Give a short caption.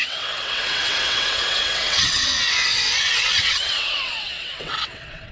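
Cordless angle grinder with a cut-off disc cutting through the remaining corners of a transformer's steel core.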